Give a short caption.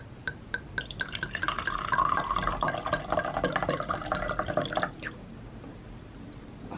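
Red wine poured from a glass bottle into a stemmed wine glass.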